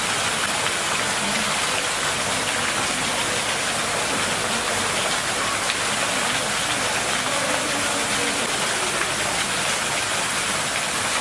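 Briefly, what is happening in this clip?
Steady, even hiss of falling water, unbroken throughout.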